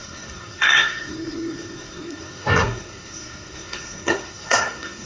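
Metal ladle knocking against a metal wok while stirring: a sharp ringing clink about a second in, a duller knock near three seconds, and two quick ticks near the end.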